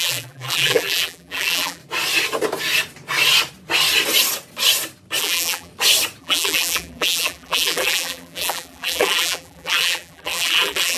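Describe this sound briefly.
A few short, ringing knocks.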